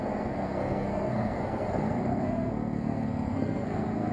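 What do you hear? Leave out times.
Off-road vehicle engines running steadily as they drive through a muddy water pit.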